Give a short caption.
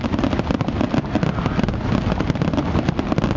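Aerial fireworks display.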